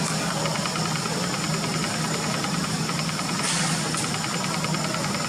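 Forest insects droning steadily, with a rapid pulsing chirp of about ten pulses a second that starts under half a second in. A sharp click comes near the start, and a short rush of hiss about three and a half seconds in.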